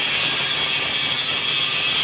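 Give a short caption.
Electric angle grinder grinding steel: a steady, loud, high grinding hiss over the motor's hum, easing briefly a few times as the disc comes off the metal.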